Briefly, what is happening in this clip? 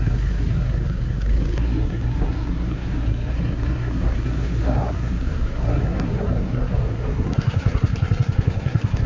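Small boat's engine running steadily.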